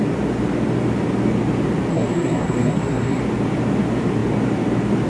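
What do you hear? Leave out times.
Steady low mechanical hum of lab background noise, like an air-handling or equipment drone, holding level throughout.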